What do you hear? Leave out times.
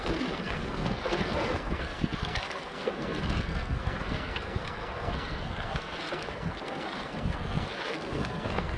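Wind buffeting the microphone over sloshing sea water, with gusts coming and going.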